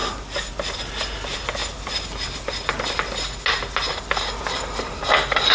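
Rifle suppressor being unscrewed by hand from the barrel: faint rubbing and scraping of metal threads, with scattered light clicks, one sharper tick about three and a half seconds in, and a few more knocks near the end.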